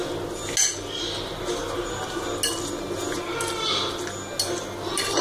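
A spoon tossing chopped fruit and dressing in a glass bowl, with a few sharp clinks against the glass, the loudest about half a second in.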